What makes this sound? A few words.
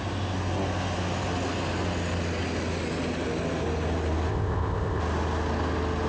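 truck engine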